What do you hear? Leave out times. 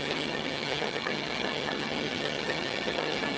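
Class 390 Pendolino electric train passing at speed close by: a loud, steady rush of wheels on rail.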